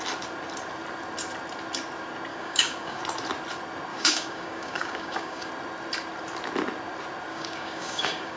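Biting and chewing into an ear of boiled corn on the cob: irregular short clicks and crunches of teeth stripping kernels, close to the microphone, over a faint steady hum.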